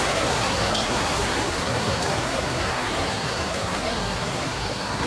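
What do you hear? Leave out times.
Steady natural outdoor ambience: an even hiss with a faint high tone pulsing on and off and a few short, faint chirps.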